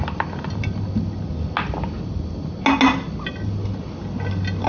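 Scattered light clinks and taps on a large glass jar as chopped red onion is added to it; the two loudest come close together about three seconds in.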